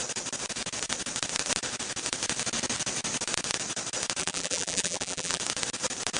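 Steady crackling static over a hiss, a dense stream of fine ticks that does not change, with no distinct machine hum or voice.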